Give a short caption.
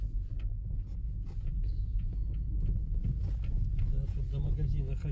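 A car driving slowly on a rough dirt road, heard from inside the cabin: a steady low rumble of engine and tyres, with occasional light knocks and rattles.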